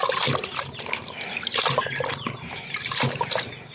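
Water sloshing and splashing in a plastic basin as a young chicken is dunked and scrubbed in it by hand, with three sharper splashes, the later two the loudest.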